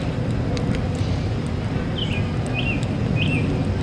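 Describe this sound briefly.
Steady low rumble of wind on the microphone.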